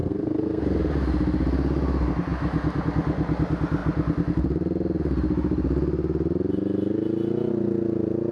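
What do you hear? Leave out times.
Honda CB500X parallel-twin engine, fitted with an R9 aftermarket exhaust, pulsing evenly at low revs.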